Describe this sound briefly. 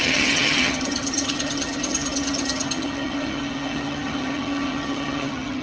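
Metal lathe running with a steady hum.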